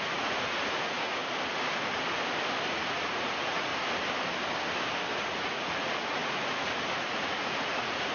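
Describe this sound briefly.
Heavy rain pouring steadily onto garden foliage and ground: a dense, even hiss that does not let up.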